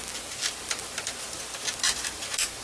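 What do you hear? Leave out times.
Small metal clicks and ticks from needle-nose pliers working a capacitor's wire leads on a tube radio chassis, with three sharper snaps.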